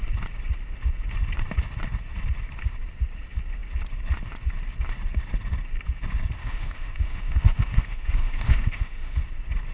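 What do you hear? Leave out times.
Mountain bike rattling and clattering as it rolls down a loose rocky trail, a steady low rumble of tyres on stones broken by irregular sharp knocks from the frame, chain and suspension fork as the wheels hit rocks.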